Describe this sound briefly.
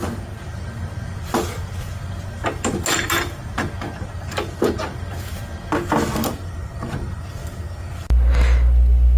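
Wooden boards knocking and clattering against a portable table saw's table and fence as they are handled and lined up: a scattering of sharp knocks, some in quick clusters.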